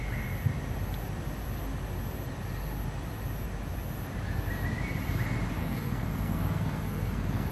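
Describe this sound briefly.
Outdoor ambience.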